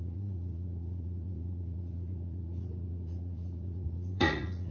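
A steady low hum, then about four and a half seconds in a metal baking tray is set down with a short clatter and a brief metallic ring.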